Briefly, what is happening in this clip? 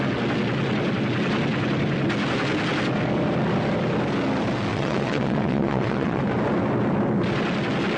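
Steady drone of B-17 bombers' radial engines with machine-gun fire.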